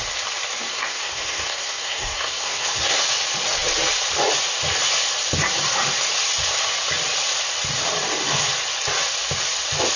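Tomato-and-pepper stew base sizzling in a frying pan while a wooden spatula stirs and scrapes through it. The stirring gets busier about two and a half seconds in.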